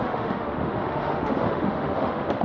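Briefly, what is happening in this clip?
Strings of firecrackers and fireworks going off in a dense, continuous crackle, a steady loud barrage of pops with no break.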